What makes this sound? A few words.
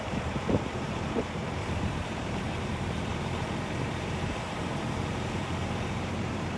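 truck engine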